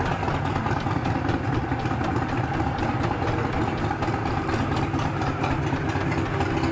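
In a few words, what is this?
motorcycle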